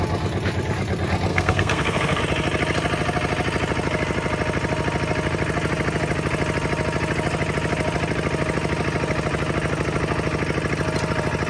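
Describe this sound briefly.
Single-cylinder diesel engine of a Kubota two-wheel walk-behind tractor running with an even, rapid beat.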